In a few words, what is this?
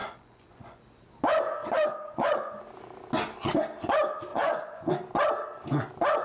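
dog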